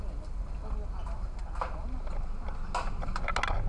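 Steady low rumble of an idling car heard from inside the cabin, with faint voices in the background. A quick cluster of clicks and knocks comes about three seconds in, as the camera is handled.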